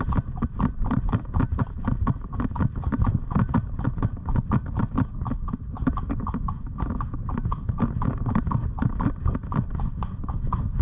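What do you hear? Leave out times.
A pony's hoofbeats clip-clopping in a quick, steady rhythm as she is ridden.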